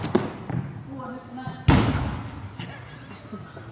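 A sharp knock at the start, then about two seconds in a heavy thud with a reverberant tail as a player's body lands on foam crash mats after going up for the ball.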